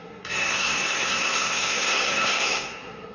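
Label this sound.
paint sprayer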